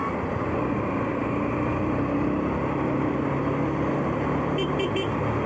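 Steady wind and road rush over a motorcycle helmet's handsfree microphone while riding in traffic at about 50 km/h, with a low motorcycle engine hum underneath. Three short, high beeps about four and a half seconds in.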